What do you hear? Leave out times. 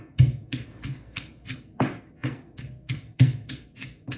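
Ginger, garlic and green chillies being pounded into a paste with a pestle in a stone mortar.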